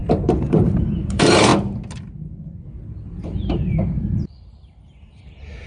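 Cordless drill with a long extension bit working a screw on a rusted metal grill box: a few sharp knocks, then a short, loud burst about a second in. A bird gives a single falling chirp near three and a half seconds in, and the sound cuts off suddenly soon after.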